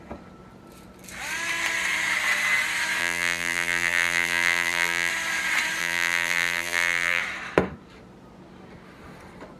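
Electric pepper grinder running: its small motor whirs steadily for about six seconds, rising in pitch as it spins up and falling as it stops, followed by a sharp knock.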